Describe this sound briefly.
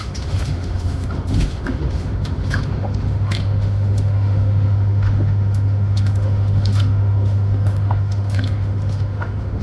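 Two people eating soft, creamy durian flesh: wet lip smacks and squelching chewing in short, irregular clicks, over a steady low hum.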